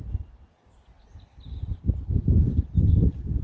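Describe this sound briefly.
Wind buffeting the microphone in gusts.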